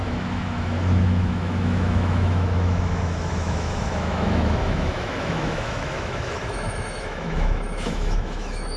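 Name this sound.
vehicle engine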